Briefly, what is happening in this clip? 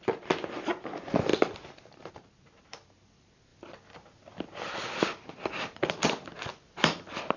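A cardboard shipping box being opened by hand: irregular tearing, crinkling and rustling of the box and its packaging.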